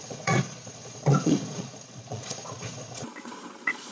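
Wooden spatula stirring broccoli and chicken in a wok, with two sharp clacks against the pan in the first second and a half, over a faint sizzle from the hot pan.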